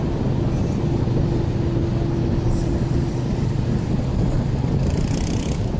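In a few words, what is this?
ATV engine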